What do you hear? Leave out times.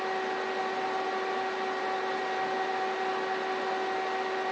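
TIG welding on steel tube joints: a steady electrical hum with a few constant tones over a hiss from the welder and arc.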